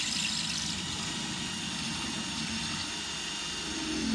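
Cordless DeWalt drill running steadily under load, spinning a swaging tool into the end of a quarter-inch copper refrigerant tube to form a swage. A high hiss is strongest in the first second, and a lower drone joins about four seconds in.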